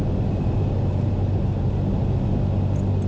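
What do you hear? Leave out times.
Interior of a car cruising at steady highway speed: a constant low engine and road drone that holds one pitch throughout.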